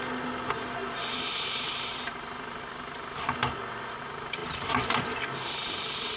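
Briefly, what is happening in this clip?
Scuba diver's breathing underwater.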